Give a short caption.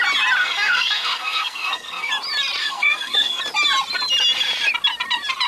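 Many birds chirping and calling at once, faint, in a dense overlapping chorus of short chirps.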